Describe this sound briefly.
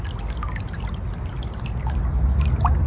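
Shallow creek water trickling and gurgling over rocks, with small scattered drips and bubbles.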